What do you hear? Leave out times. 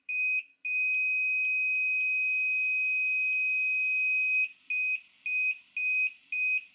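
Original Prusa 3D printer's buzzer sounding an error alarm.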